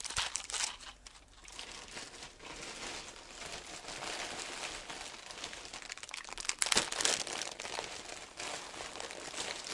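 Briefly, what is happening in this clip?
Haul bags and packaging crinkling and rustling as items are rummaged through.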